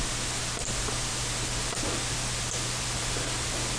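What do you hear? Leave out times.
A few faint computer mouse clicks, about four spread out with pauses between, over a steady low electrical hum.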